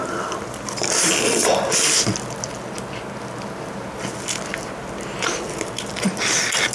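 Close-miked eating sounds: a bite into a cheese-pizza crust, with soft wet noisy bursts about one to two seconds in, then chewing with scattered small mouth clicks.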